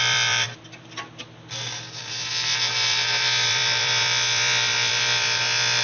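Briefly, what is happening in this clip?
AC TIG welding arc buzzing on 1/8-inch aluminum diamond plate, laying two stitch welds.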